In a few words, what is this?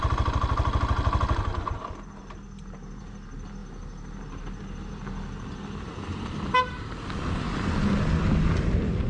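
motorcycle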